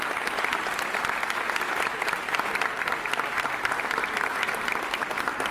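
Large seated audience in an auditorium clapping, a dense, steady applause.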